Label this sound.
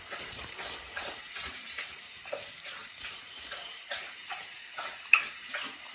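crackling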